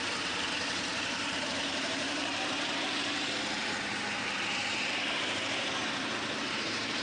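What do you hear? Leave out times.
Container freight train hauled by G512 and S303 diesel locomotives pulling away. The locomotives' engines are running under power.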